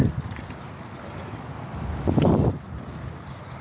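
Wind and road noise rushing on a handheld camera microphone while riding a bicycle, with two short louder bursts, one at the start and one about two and a half seconds in.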